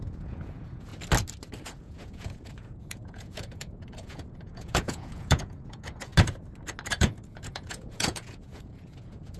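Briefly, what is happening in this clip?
Arc welding on steel.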